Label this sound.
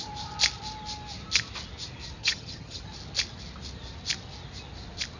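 clicks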